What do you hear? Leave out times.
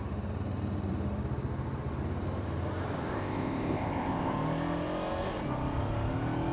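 Honda CBR500's parallel-twin engine running as the motorcycle rides on.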